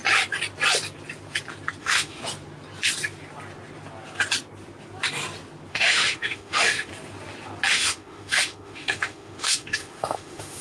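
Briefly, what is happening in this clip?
Handheld paper-edge distresser scraping along the edge of patterned paper in short, irregular scratchy strokes, roughening the edge to a worn, frayed look.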